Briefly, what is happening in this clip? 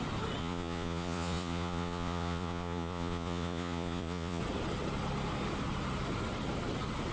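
Motorcycle engine running steadily while riding.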